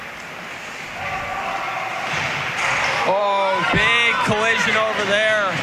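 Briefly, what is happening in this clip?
Ice hockey play in an echoing indoor rink.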